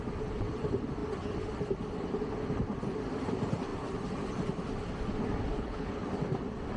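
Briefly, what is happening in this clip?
Indian Railways passenger train running at speed, heard from inside the coach: loud, steady wheel-on-rail running noise with a constant low hum.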